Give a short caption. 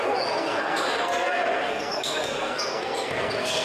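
Live basketball game sounds in a large gym: a ball bouncing on the hardwood court as it is dribbled, amid unintelligible shouting and chatter from players and spectators.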